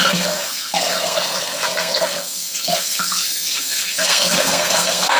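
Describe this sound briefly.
Stainless steel pots, plates and spoons clinking and clattering irregularly as dishes are washed by hand in a steel sink, over a steadily running tap.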